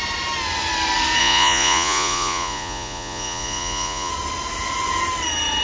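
Brushless motors and 3-inch props of a small FPV quadcopter whining in flight, the pitch rising and bending with throttle changes. It is loudest about a second in, then holds steadier.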